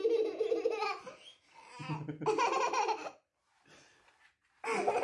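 A young girl laughing in several bouts, with a short quiet gap before the last one.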